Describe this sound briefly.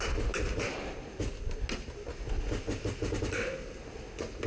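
Skirmish-game gunfire.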